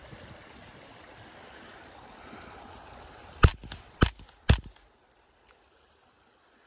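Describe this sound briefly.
Suppressed Ruger 10/22 short-barreled rifle firing .22 LR semi-automatically: about twenty shots in uneven strings, the last a quick run of about seven shots.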